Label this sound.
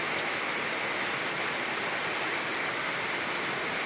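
rain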